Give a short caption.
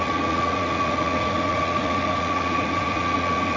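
Metal lathe running steadily with a 4-jaw chuck spinning, a constant whine over a hum.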